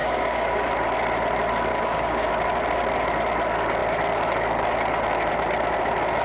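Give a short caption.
Small riding garden tractor's engine running steadily at an even speed as the tractor drives along, heard up close from on board.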